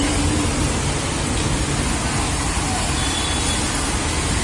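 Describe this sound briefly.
Steady low rumble of road traffic.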